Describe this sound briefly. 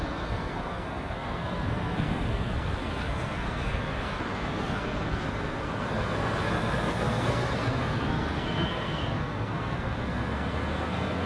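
Road traffic at a roundabout: cars and heavy articulated lorries driving past one after another, the diesel engine rumble and tyre noise swelling and fading as each goes by.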